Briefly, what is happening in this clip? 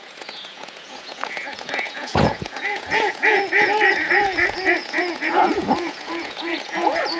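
Ducks quacking in long runs of rapid calls, over a faint patter of rain on the pond, with a few sharp knocks.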